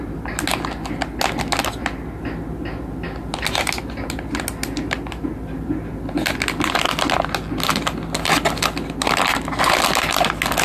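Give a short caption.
Clear plastic packaging of a trading-card mini portfolio crinkling in irregular bursts as it is handled and opened, with quieter gaps between.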